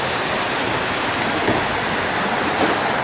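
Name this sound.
waterfall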